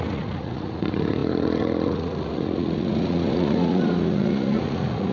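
Racing lawn tractor engines running hard as several tractors pass close by. Several engine notes overlap, each rising and falling in pitch.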